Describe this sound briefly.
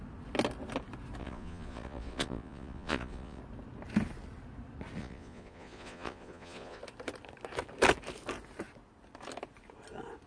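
A key ring jangling, with scattered sharp clicks of the key blade and the shifter's plastic and metal, as a key is pushed into the shift-lock release slot of a 2015 Toyota Corolla's gear shifter to free it without power.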